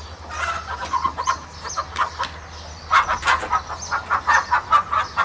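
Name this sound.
chicken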